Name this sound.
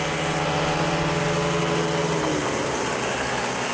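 go-kart engine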